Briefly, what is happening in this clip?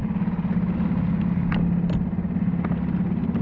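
Small boat outboard motor running steadily.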